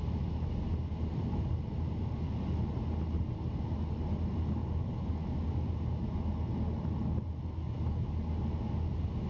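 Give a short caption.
Steady low rumble of a car driving on a highway, heard from inside the cabin: tyre and engine noise, with no marked changes.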